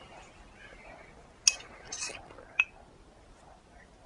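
Two sharp clicks of a small feeding spoon about a second apart, the second with a brief ring, and a short breathy hiss between them, while a baby is spoon-fed.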